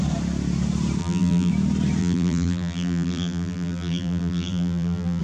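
A motor running with a steady low hum whose pitch rises and falls a little, with a few short bird chirps midway.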